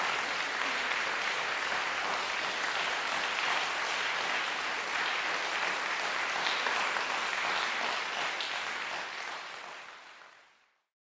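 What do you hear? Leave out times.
Audience applauding steadily.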